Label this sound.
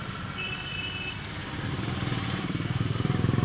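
vehicle engine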